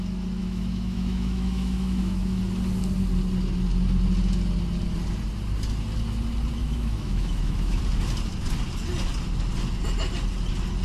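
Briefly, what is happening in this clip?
Scania OmniCity N230UD double-decker bus heard from inside the passenger saloon while it drives: a steady engine drone and road rumble.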